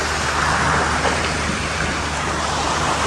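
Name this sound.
waves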